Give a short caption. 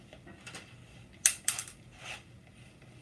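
Hand handling of a power drill's chuck.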